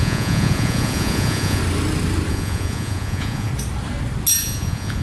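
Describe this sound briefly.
Hand tools clinking on a motorcycle's steel brake disc while its mounting bolt is worked loose.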